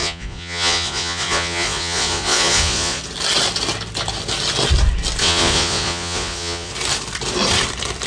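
Crinkly packaging being handled, crumpled and torn open in irregular rustles as an item is unwrapped, with a dull bump about four and a half seconds in.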